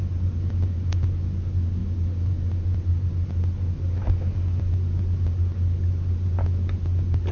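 Steady low hum of room tone, with a few faint clicks: one sharp click about a second in and a few more near the end.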